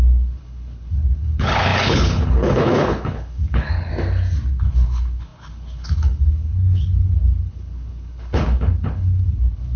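Makeup packaging being handled and moved about close to the microphone: a rustling, clattering stretch about one and a half seconds in, then scattered knocks and a few sharp clicks near the end, over a low rumble.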